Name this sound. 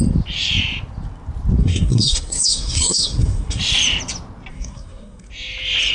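starling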